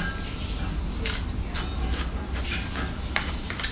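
Eating with wooden chopsticks from a plastic takeout tray: a few short, sharp clicks of the chopsticks on the tray and food, over a steady low hum.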